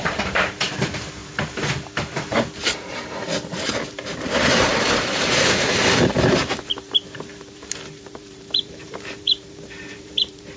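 A hatching chick inside a pipped egg, tapping and scratching at the shell for several seconds, then peeping from inside it, four short high peeps spaced about a second apart. A steady low hum runs underneath.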